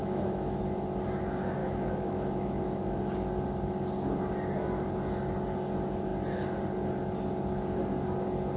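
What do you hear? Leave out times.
Masala-coated fish shallow-frying in hot oil in a pan, a faint sizzle and crackle over a steady multi-tone hum.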